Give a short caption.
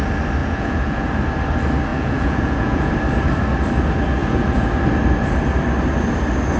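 Metro train pulling out of an underground station, its motor whine rising in pitch as it speeds up over a running rumble.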